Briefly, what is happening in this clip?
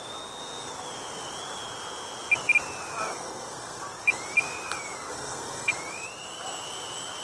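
Electric motors of a Freewing B-17 foam RC bomber whining as it taxis.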